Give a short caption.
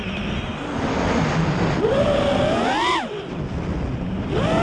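FPV miniquad's brushless motors and propellers whining, the pitch climbing and falling with the throttle.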